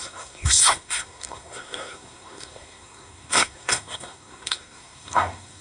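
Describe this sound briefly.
Mouth sounds of a man eating rice and pork by hand.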